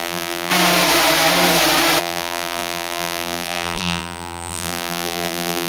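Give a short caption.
Home-built quadcopter's four motors and propellers running, a steady buzz whose pitch wavers constantly as the flight controller keeps correcting. The owner says the control is still way too sensitive.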